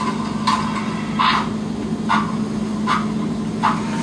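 SoundTraxx Tsunami2 sound decoder in a model steam locomotive playing soft steam exhaust chuffs at slow speed, about one every 0.8 seconds, over a faint steady hum. This is the conventional two-cylinder chuff cadence, four chuffs per revolution of the driving wheels.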